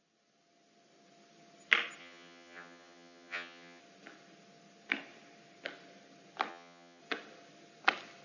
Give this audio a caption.
Bunyi no.15 langkah kaki ver 4
foot steps walking
foot, step, steps, walk, walking